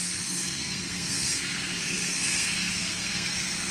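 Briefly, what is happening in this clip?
Aircraft engines running steadily as a business jet and a twin turboprop land and taxi, a continuous engine hum and rush.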